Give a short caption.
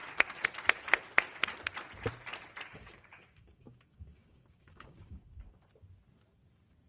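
Audience applauding.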